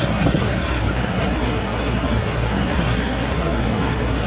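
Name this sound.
machinery hum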